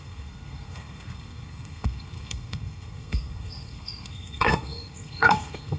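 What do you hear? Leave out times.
Concrete blocks knocking together as a cinder block is set across the firebox opening of a cinder-block sap boiler: a few light clicks.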